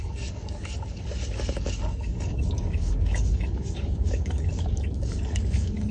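A basset hound licking whipped cream out of a paper cup: quick wet lapping and small smacking clicks, over a low steady hum.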